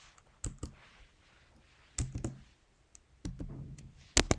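Keystrokes on a computer keyboard: a few scattered key presses, then a quick run of several sharper ones near the end.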